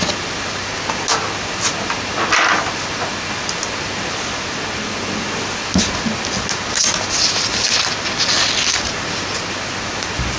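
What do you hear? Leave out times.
A sheet of drawing paper being handled and set down on a drawing surface: scattered light taps, short rustles and scrapes.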